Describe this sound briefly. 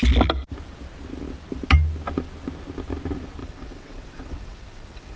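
Short, sharp goose honks, about ten of them in irregular groups of one to three, over an on-and-off low rumble of wind or handling on a gun-mounted camera.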